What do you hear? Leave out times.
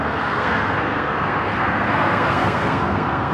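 Road traffic on a dual carriageway: a steady rush of tyres and engines that swells now and then as vehicles go past.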